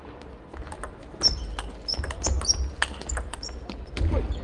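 Table tennis rally: the plastic ball clicking sharply off the rackets and the table in quick, uneven succession, starting about one and a half seconds in, with short high shoe squeaks on the hall floor among the hits.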